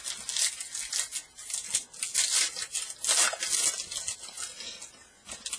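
A 2017 Topps Fire baseball card pack's shiny foil wrapper being torn open and crinkled by hand: a run of irregular crackling rustles, loudest about two and a half to three and a half seconds in.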